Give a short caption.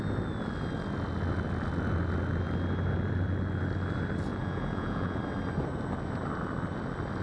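Motor and propeller of a small RC model aircraft running in flight, a steady buzz with wind noise over the onboard camera.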